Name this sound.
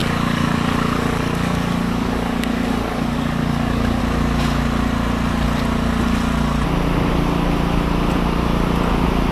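engine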